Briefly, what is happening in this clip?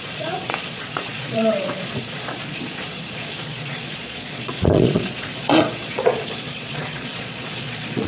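Cleaver chopping a fresh bamboo shoot on a wooden chopping board: irregular knocks of the blade through the shoot onto the board.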